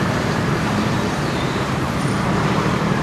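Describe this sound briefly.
Steady city road traffic: a constant wash of road noise with the low hum of vehicle engines underneath.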